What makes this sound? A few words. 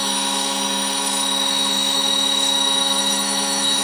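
CNC router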